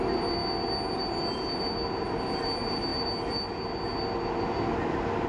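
ChS4T electric locomotive pulling a passenger train slowly away from the platform: a steady mechanical hum and rumble, with a thin high-pitched wheel squeal that dies out about four and a half seconds in.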